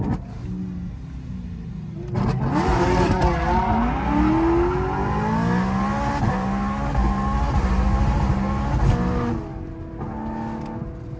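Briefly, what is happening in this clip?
Supercharged, straight-piped BMW M3 E90 V8 heard from inside the cabin, driven hard: the engine revs up and backs off again and again.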